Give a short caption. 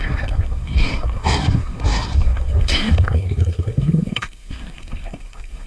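Underwater sound picked up by the camera.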